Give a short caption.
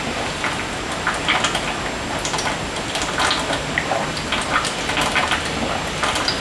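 Malt liquor being chugged nonstop from a 40-ounce glass bottle.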